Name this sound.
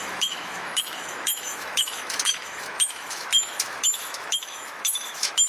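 hammer and chisel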